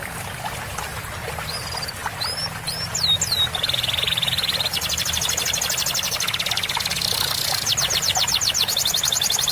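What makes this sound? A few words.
songbird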